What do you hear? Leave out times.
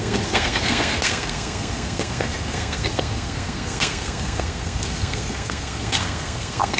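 Chili plant leaves rustling and small chili peppers being picked by hand, with a few sharp snaps spread out as the stems break.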